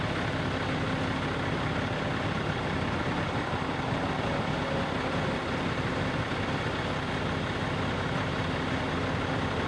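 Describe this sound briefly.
Heavy tow trucks' diesel engines running steadily, driving the hydraulic booms during a heavy lift.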